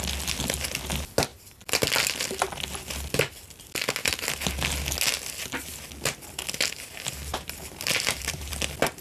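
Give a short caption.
Blocks of gym chalk snapped and crushed between bare hands: dense crunching and crumbling with many sharp cracks as pieces break, in short stretches that cut off abruptly and start again.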